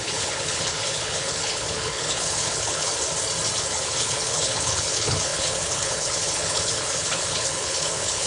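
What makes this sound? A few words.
water tap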